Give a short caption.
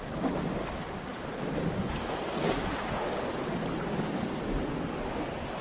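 Sea waves washing and splashing among the concrete tetrapods of a breakwater, in soft repeated surges, with wind buffeting the microphone.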